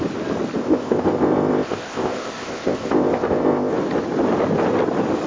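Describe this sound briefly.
Strong wind gusting across the microphone, over the wash of choppy, whitecapped water.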